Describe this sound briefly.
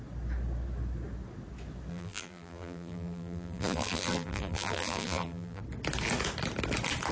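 Thin plastic wrapper of a packaged sweet bun crinkling in the hands in several short bursts.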